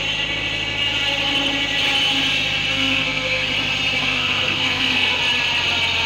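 Tractor-driven circular saw bench cutting a log as it is pushed along the table: a loud, steady whine of the blade in the wood over the running tractor engine.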